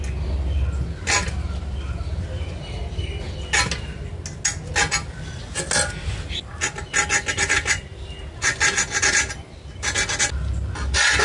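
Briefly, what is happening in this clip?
A steel scriber scratching marking lines onto a rusty square steel tube, with small clicks and knocks as the combination square is moved.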